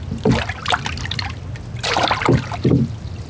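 Oar of a small wooden rowboat dipping and splashing in river water, a few irregular strokes as the boat comes in to the bank.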